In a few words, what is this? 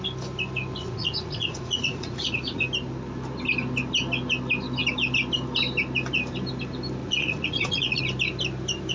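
chicks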